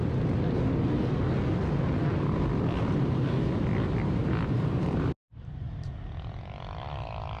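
Many dirt bike engines running together. After an abrupt cut, a single dirt bike's engine comes closer, its note rising and falling as the rider works the throttle.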